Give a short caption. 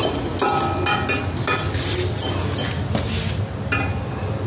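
Metal clinks and light clatter from an engraved metal ewer and its small chain being handled and turned.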